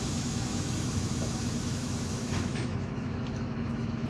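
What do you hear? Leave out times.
MAZ-203 city bus's engine running steadily as the bus drives, heard from inside the passenger cabin.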